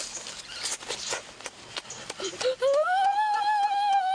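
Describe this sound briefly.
A boy eating cooked squid: wet lip smacks and chewing clicks.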